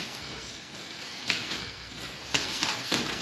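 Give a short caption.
Boxing-glove punches landing with irregular slaps and thuds as several pairs spar at once, mixed with foot shuffles on the mats and indistinct voices in a small room.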